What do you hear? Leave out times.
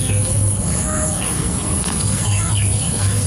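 Outdoor ambience: a steady high insect drone with scattered small bird chirps, over a low, irregular pulsing hum.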